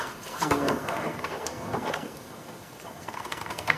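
Plastic wiring harness connectors being unlatched and pulled from a car door's switch panel: a run of small plastic clicks and rattles, coming thicker near the end.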